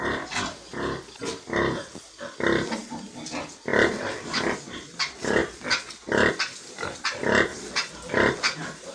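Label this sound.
pig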